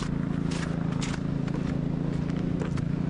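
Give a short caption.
Footsteps crunching and scraping on an icy, slushy sidewalk, over a steady low mechanical hum.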